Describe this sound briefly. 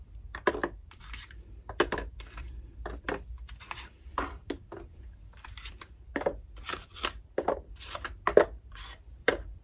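Wax crayons being taken out of a crayon box and set one by one into the cells of a sectioned tray.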